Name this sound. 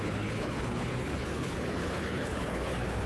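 traffic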